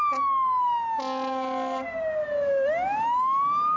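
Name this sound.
siren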